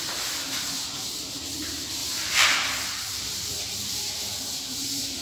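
Chalkboard duster rubbing across a chalkboard, wiping off chalk: a steady rubbing, with one louder swipe a little under two and a half seconds in.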